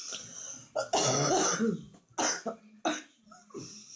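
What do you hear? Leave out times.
A woman coughing several times.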